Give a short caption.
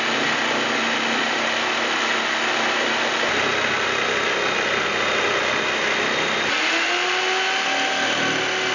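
GALAX PRO corded jigsaw running and sawing a curved cut through a sheet of plywood, a steady motor whine with blade chatter.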